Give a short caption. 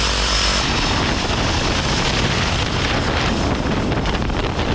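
Twin-engine turboprop plane running on the ground with its propellers turning.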